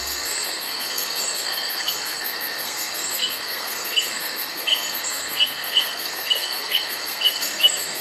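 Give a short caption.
Night-time ambience of crickets chirping in a steady high trill.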